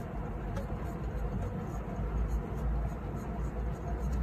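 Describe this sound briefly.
Clear plastic hamster wheel spinning and rumbling under a running kinkuma (Syrian) hamster, with faint rapid ticking.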